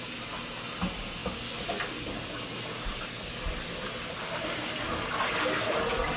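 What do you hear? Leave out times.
Tap water running steadily into a stainless steel sink while leafy greens are rinsed in a bowl, with scattered knocks and splashes as the greens and bowl are handled.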